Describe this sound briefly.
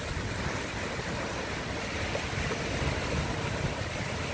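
Small waves breaking and washing up onto a sandy beach, a steady surf noise.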